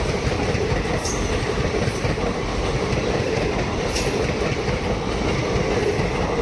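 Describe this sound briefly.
Indian Railways train passing close by.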